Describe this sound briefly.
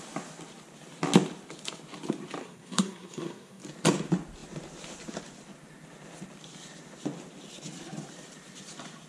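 Unpacking noises.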